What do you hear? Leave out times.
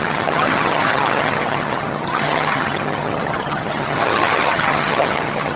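Soft ocean waves rolling in and washing up the beach.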